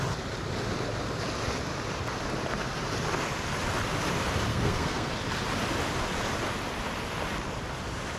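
Ocean surf washing and breaking against the rocks below, a steady noise with wind buffeting the microphone.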